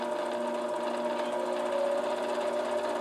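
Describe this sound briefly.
Metal lathe running steadily, its motor giving a hum of several steady tones, while a tapered drill bit in the tailstock chuck bores through a spinning acrylic pipe-stem blank.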